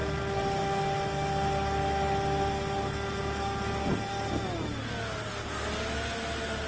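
Brushless electric motor and pusher propeller of a Bixler 3 RC plane running with a steady whine. The whine drops in pitch about four and a half seconds in, then wavers up and down.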